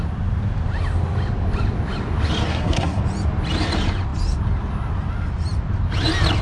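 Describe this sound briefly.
Scale RC rock crawler working over rocks.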